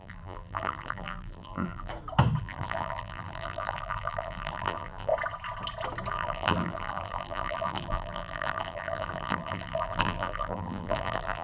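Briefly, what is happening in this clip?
Water trickling and dripping from a gas boiler's drain valve into a small tub: leftover water draining out of the heat exchanger. Scattered knocks and clicks come from hands and tools on the pipework.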